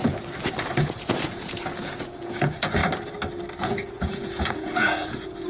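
Irregular knocks, taps and scraping as a rescue grasper pole is worked through a cramped loft among cables and plasterboard.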